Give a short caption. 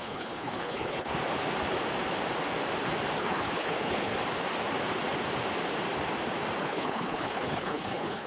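Small waterfall pouring down a rock face onto the rocks below: a steady, even rush of falling water.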